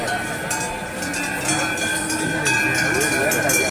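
Cowbells ringing, several steady bell tones overlapping and coming in and out, over a background murmur of crowd voices. The sound cuts off abruptly near the end.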